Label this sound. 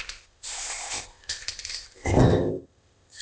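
spray can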